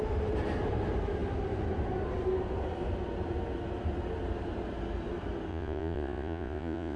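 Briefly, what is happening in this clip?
Running sound of an E233-1000 series electric train heard from inside the car: wheel and rail noise with the Mitsubishi IGBT-VVVF inverter's traction-motor whine, which falls slowly in pitch as the train slows to a stop at a station.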